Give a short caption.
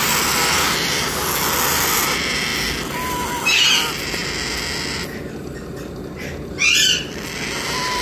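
Parrot chicks giving begging calls while being hand-fed from a syringe: repeated short squeaky calls.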